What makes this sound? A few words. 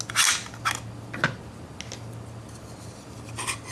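plastic parts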